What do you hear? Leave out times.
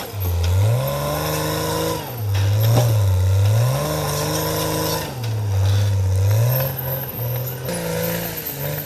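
Caterpillar D6R XL crawler bulldozer's diesel engine working under load while pushing brush, its pitch dropping and climbing back again and again.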